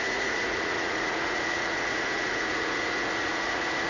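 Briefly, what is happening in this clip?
Paramotor engine and propeller running steadily in flight: a loud, constant drone with a steady high whine on top.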